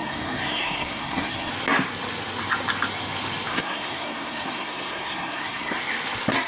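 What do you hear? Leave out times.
Hazelnut shells cracking and snapping in multi-tool pliers, with the broken shell pieces clicking and tapping on a plastic tray.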